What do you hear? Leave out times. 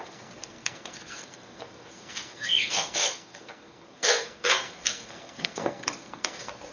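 Light clicks, taps and rustling as thin laser-cut wooden fuselage parts are handled and pressed together on a paper-covered table.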